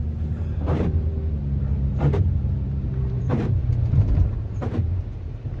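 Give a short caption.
Car engine and tyres on a wet road heard from inside the cabin, the engine pitch rising and falling as the car speeds up and eases off.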